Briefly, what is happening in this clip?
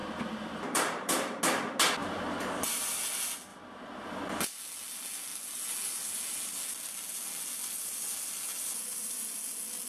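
MIG/MAG welding arc crackling and hissing as it welds sheet-metal hull seams. It comes in several runs of short stitch-weld bursts.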